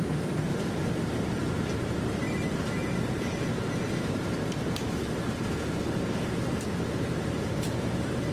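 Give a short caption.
Steady engine hum and road noise of a city bus heard from inside the cabin while it drives.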